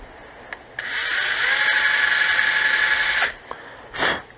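Handheld power drill with a small bit boring an eye hole in a wooden popper lure body: it runs steadily for about two and a half seconds, starting about half a second in with its pitch rising briefly as it spins up, then stops. A short burst follows about a second later.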